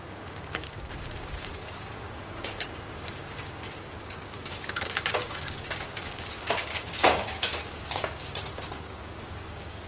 Lipa, Kostanjevica na Krasu, Slovenia - Ice falling from tower
Ice falling down from tv, radio antena tower on mount Trstelj, Slovenia 3.12.2020. In the background you can hear cracking sleet on a bush.
Recorded with Sounddevices MixPre3 II and Sennheiser ME66, HPF60hz.